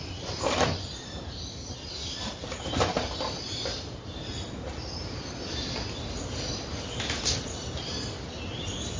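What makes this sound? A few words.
birds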